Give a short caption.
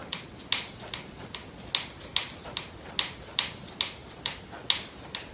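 Hex driver turning a screw into a plastic RC buggy transmission case and aluminium motor plate.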